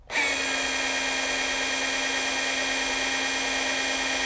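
Milwaukee M12 Fuel 2508 compact SDS-Plus rotary hammer running with no bit, a steady motor whine with the chuck turning at about 1,215 rpm. It starts about a third of a second in.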